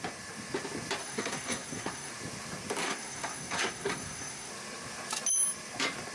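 Irregular sharp clicks and clinks of a screwdriver and needle-nose pliers working the steel hinge pin out of a plastic riding-mower chute deflector, over a steady hiss. The sound cuts out briefly about five seconds in.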